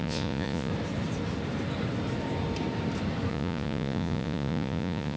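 Steady in-flight airliner cabin noise, the drone of engines and rushing air heard from a window seat over the wing, with a faint steady whine above it.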